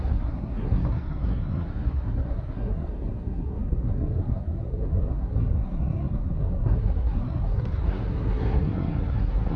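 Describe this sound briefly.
Wind rushing over the camera microphone in flight under a paraglider.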